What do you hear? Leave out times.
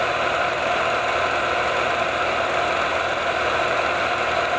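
Film projector running.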